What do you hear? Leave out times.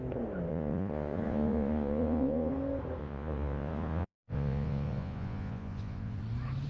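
Cars accelerating hard along the road one after another, each engine revving up with its pitch climbing and dropping back at every gear change.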